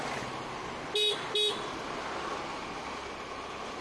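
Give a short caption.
Motor scooter being ridden along a road, its engine and the road noise running steadily, with short horn beeps.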